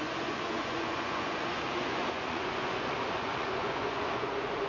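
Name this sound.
metro train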